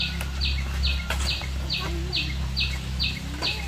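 Steady chirping: one short, high chirp repeated evenly about twice a second, with a chicken clucking softly now and then over a low steady hum.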